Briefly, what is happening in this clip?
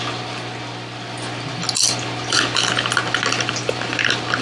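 Crisp potato chips being chewed close to the microphone, a run of short, irregular crackles.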